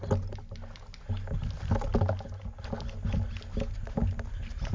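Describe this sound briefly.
Heavy wind rumble on the camera microphone, with irregular footsteps, scuffs and clicks of gear as the player moves quickly over dry dirt and brush.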